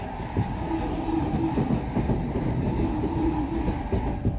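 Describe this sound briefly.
Heard from inside an Odakyu 4000-series electric train car.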